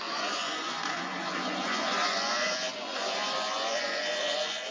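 Vespa-cross scooters' two-stroke engines revving hard while racing, the engine pitch rising and falling with the throttle and climbing about two seconds in.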